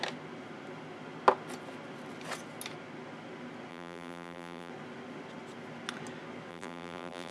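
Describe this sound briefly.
A few sharp clicks and knocks as a small paint jar is opened and its cap and the jar are set down on a workbench.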